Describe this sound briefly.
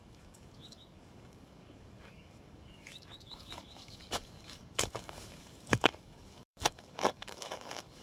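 A bird chirps a few short high notes.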